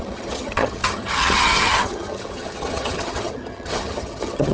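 Corsage and boutonniere boxes being handled and opened: light plastic clicks and a paper rustle. A louder rustle starts about a second in and lasts under a second, and a few sharp clicks come near the end.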